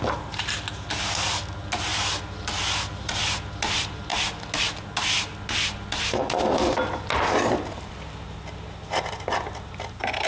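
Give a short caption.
A small stiff hand brush scrubbing flaking rust off an old iron drawing compass in rapid back-and-forth strokes.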